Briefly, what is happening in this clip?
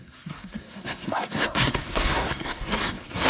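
Rustling and scraping of camping gear being handled and a foam sleeping mat being unrolled on a tent floor.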